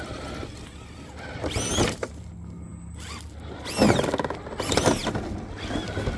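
Electric motors and geared drivetrains of scale RC crawler trucks whining in three short bursts that rise and fall in pitch as the trucks climb over boulders, with a lower steady hum between the first two.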